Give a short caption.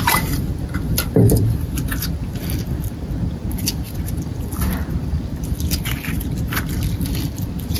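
Clear slime full of glitter flakes being squeezed and stretched by hand, giving scattered sharp clicks and crackles.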